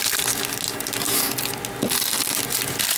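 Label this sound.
plastic bag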